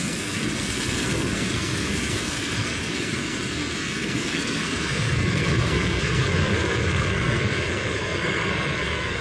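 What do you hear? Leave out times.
New Shepard booster's BE-3 rocket engine firing on its landing burn: a steady rumbling rush of noise as the booster slows to a vertical touchdown.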